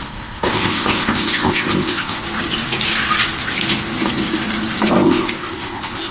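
Tap water running into a stainless steel bowl of water while hands rub and rinse raw lamb, with uneven splashing and sloshing. It starts about half a second in.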